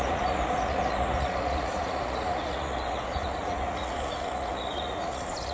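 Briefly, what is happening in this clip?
Boeing 777-300ER's twin GE90-115B turbofans at take-off thrust: a steady whine over a deep rumble, slowly fading as the jet rolls away down the runway.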